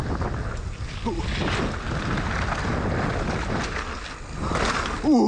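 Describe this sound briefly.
Wind buffeting the microphone and a mountain bike's tyres running over loose dirt on a fast descent, with frequent knocks and rattles from the bike over rough ground.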